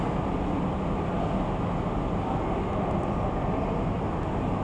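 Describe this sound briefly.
Alstom 1996 Stock Jubilee Line tube train slowing to a stop at the platform.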